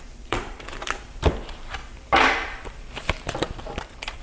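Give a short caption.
Tarot cards being shuffled and handled on a table: irregular light taps and knocks.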